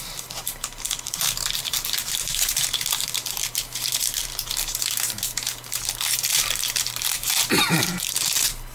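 Crinkling and tearing of a sports card pack's plastic wrapper as it is handled and opened, with irregular crackles throughout. A short voice sound comes near the end.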